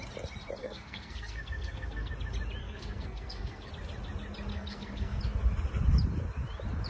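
Outdoor ambience of birds chirping and calling, including a short descending run of notes, over a low rumble that swells into stronger irregular bursts near the end.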